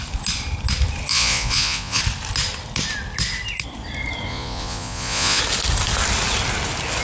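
A wooden stake being hammered into the forest floor with a hand tool: a quick, even run of sharp knocks, about three to four a second, that stops about three and a half seconds in.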